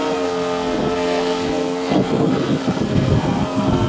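Engine and propeller of a radio-controlled S.E.5a scale model biplane running steadily in flight, a steady drone; from about two seconds in, wind buffets the microphone over it.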